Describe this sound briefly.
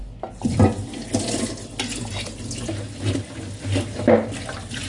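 Kitchen tap running and splashing into an aluminium rice-cooker pot in a stainless steel sink while rice is washed.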